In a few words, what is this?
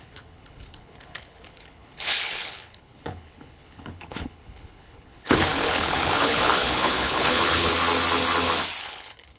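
power drill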